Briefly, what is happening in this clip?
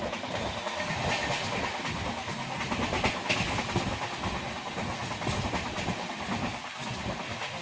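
KSR Bengaluru–Kanyakumari Express running at speed, heard from an open coach doorway: a steady rumble of the wheels on the rails, with uneven clattering and an occasional sharp click over the track.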